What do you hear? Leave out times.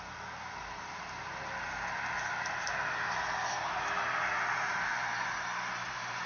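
Street traffic recorded by a BlackBerry Torch's camera, heard in playback through the phone's small speaker: a hiss of cars passing.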